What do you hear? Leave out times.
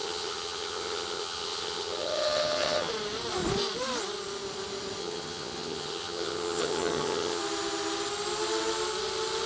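Mini FPV quadcopter in flight, heard from on board: its four ZTW Black Widow brushless motors spinning 5-inch HQProp propellers give a steady high-pitched buzzing whine that wavers with the throttle.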